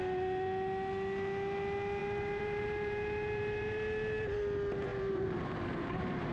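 2008 Kawasaki ZX-10R's inline-four engine at high revs under hard acceleration, its pitch creeping slowly upward; about four and a half seconds in the throttle closes and the revs begin to fall steadily. A constant rush of wind runs under the engine note.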